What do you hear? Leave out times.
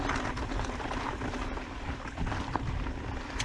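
Orbea Wild FS electric mountain bike riding over rocky dirt singletrack: wind rumbling on the microphone, tyres crunching over gravel, and many scattered clicks and rattles from stones and the bike's parts.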